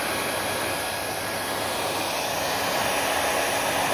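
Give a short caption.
Handheld hair dryer blowing on wet hair.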